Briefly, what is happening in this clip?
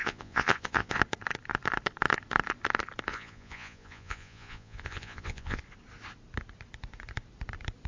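Rapid, continuous tapping on plastic.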